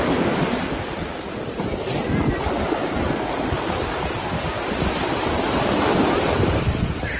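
Small ocean waves breaking and washing up a sandy shore close by, with wind buffeting the microphone. The surf swells loudest at the start and again about three quarters of the way through.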